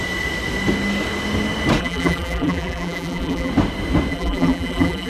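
Electric multiple-unit passenger train moving along a station platform. Its wheels click over rail joints at irregular intervals, a few per second, over a steady rumble and a steady high whine.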